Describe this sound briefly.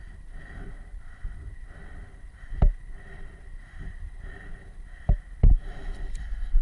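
Fast, heavy breathing inside a paintball mask, with several sharp cracks of paintball fire.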